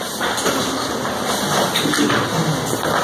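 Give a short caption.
Classroom background.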